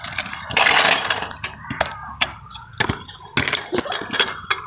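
Stunt scooter rolling on asphalt during a feeble grind attempt. About half a second in there is a harsh scrape, then a string of sharp clacks and knocks as the deck and wheels hit the ground.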